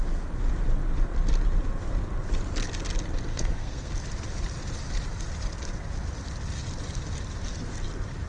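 Wind buffeting the microphone of a bike-mounted camera while riding, over a steady rolling rumble from the bicycle's tyres on the trail, with a few light clicks.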